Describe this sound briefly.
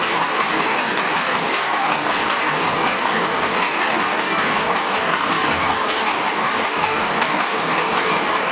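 Automatic high-speed paper bag making machine running: a steady, dense mechanical clatter of rapid strokes that holds an even level throughout.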